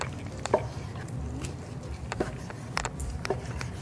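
Kitchen knife slicing cooked beef shank into thin slices on a wooden cutting board. The blade makes short, irregular knocks against the board.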